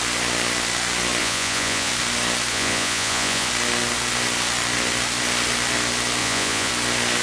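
Steady static hiss with a faint low electrical hum and a thin high tone, unchanging throughout: the noise floor of an analog FPV video link's recording, with no clear sound of the aircraft itself.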